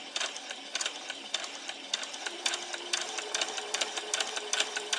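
Electric domestic sewing machine stitching a seam through lightweight fabric: the motor hums under a rapid, regular clicking of the needle. It speeds up a little about three seconds in.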